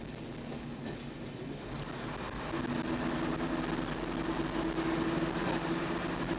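Diesel multiple unit running along the line, heard from just behind the driver's cab: a steady diesel engine note over a continuous wheel-on-rail rumble. About two and a half seconds in, the engine note grows louder and stronger and then holds steady.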